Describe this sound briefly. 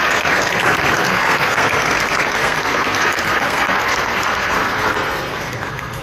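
Audience applauding, starting at once, holding steady.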